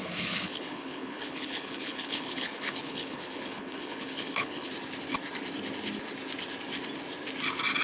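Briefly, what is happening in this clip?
Kimbap being made on a wooden cutting board.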